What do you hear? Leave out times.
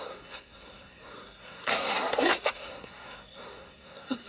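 Shovel work in loose dirt.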